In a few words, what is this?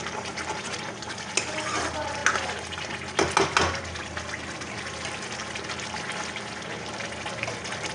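frying food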